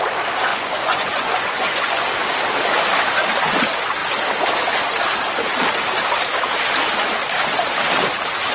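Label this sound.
water lapping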